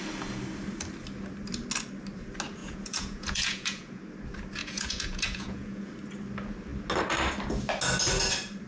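Hard plastic parts of an opened Nerf blaster being handled and fitted: a run of light clicks and knocks, with louder clatters about three and a half seconds in and again around seven and a half seconds in.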